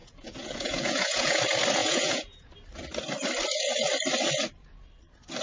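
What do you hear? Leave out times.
Vintage black sewing machine stitching through layers of shawl fabric, set to its longest stitch.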